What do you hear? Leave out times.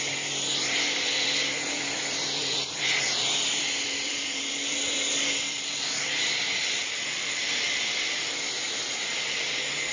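Pressure washer running with a foam cannon attached: a steady hiss of snow foam spraying over the low hum of the pump motor. The hiss shifts a little now and then as the jet is swept.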